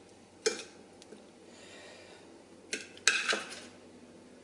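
Metal utensil clinking and scraping against ceramic plates as sliced chicken is moved onto a bowl of pasta: one sharp clink under a second in, then a cluster of clinks around three seconds.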